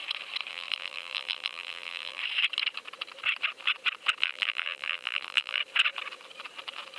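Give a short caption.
Underwater sound of a 5.5-inch Apex salmon trolling lure being pulled through the sea.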